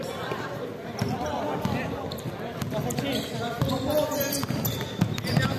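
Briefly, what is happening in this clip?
Basketball game on a hardwood gym floor: the ball bouncing and players' voices calling out, echoing in a large hall.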